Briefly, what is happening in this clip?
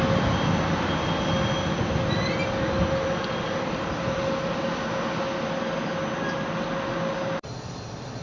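Hellas Sprinter electric locomotive and its passenger coaches rolling past with a steady tone over the rumble, fading as the train draws away.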